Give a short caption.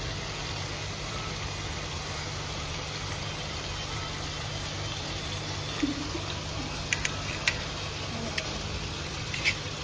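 Steady rushing noise with a low hum throughout.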